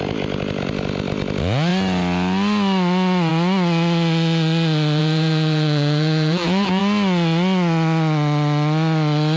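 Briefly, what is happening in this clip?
Stihl chainsaw cutting through a pine trunk at high revs.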